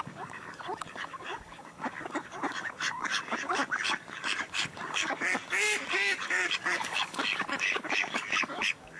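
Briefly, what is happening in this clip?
Ducks calling in rapid runs of short quacks that come in bouts, with quieter gaps between.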